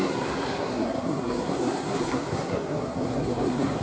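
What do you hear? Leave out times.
Double-stack intermodal container well cars of a freight train rolling past close by: the steady rolling noise of steel wheels on rail.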